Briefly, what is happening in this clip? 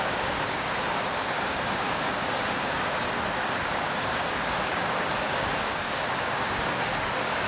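Heavy rain falling steadily, a dense even hiss of drops on puddles and wet ground.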